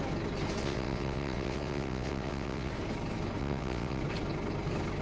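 Scania OmniLink single-deck bus running, heard from inside the passenger saloon as a steady low engine drone.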